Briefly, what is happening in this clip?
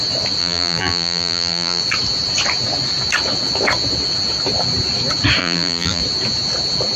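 Crickets chirring steadily in the background, with scattered small clicks and taps as fingers scoop dal and curry from steel dishes and mix them into rice in a steel bowl.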